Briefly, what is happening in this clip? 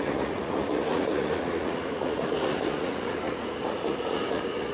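New York City subway train running past on the elevated tracks with a steady rumble and clickety-clack.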